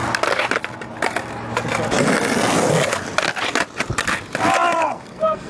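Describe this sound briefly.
Skateboard wheels rolling over a concrete sidewalk, with several sharp clacks of the board during tricks.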